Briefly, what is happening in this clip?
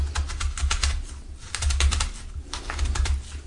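Kitchen knife peeling and slicing chunks from a firm yellow fruit held in the hand: irregular crisp crunching cuts, some sharper snaps, over soft low handling thumps.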